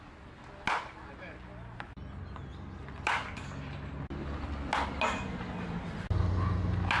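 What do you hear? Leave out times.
Baseball bat hitting thrown balls in batting practice.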